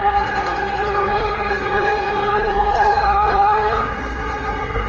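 New York City subway R32 train sounding its horn in one long steady blast of about four seconds as it approaches to run through the station, then the rumble of the oncoming train on the rails.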